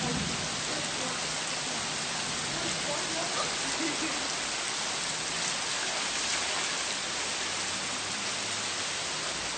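Heavy rain falling steadily, making an even, unbroken hiss on the pool water and the surrounding ground.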